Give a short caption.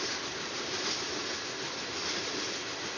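Union Pacific coal train's cars rolling past steadily: a continuous rumble and rattle of steel wheels on rail, with irregular wheel clicks over the track.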